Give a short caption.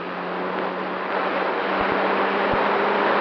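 Radio-controlled Cessna 188 model airplane in flight, heard from its onboard camera: the motor and propeller give a steady hum over wind noise, with a few sharp clicks.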